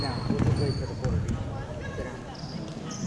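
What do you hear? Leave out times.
Game sounds of a youth basketball game in a gym: a basketball bouncing on the hardwood floor, short high sneaker squeaks, and indistinct shouting from players and spectators, all echoing in the hall.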